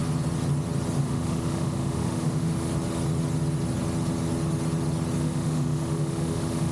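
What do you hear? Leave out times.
Boat's outboard motor running steadily at speed, driving the hull through the water.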